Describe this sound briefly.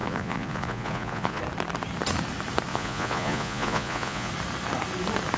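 A steady hiss dense with small ticks and taps, a rain-like patter.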